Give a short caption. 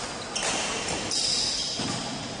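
Badminton rally.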